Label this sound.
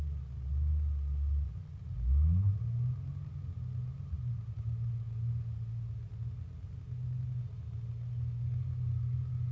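car engine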